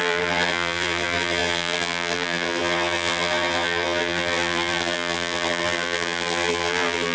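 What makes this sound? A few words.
truck engine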